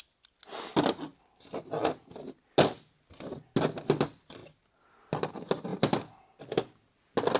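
Metal crimp dies of a hydraulic AC hose crimper being handled and set down on a folding table: an irregular run of knocks and clicks in short bunches.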